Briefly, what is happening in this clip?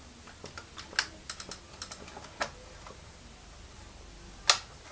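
Plastic parts of a Lego Technic garbage truck model clicking and clattering as it is worked by hand.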